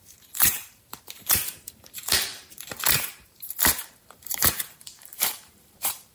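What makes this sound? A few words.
slime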